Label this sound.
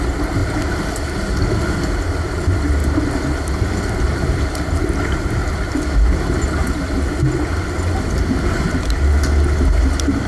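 swimmer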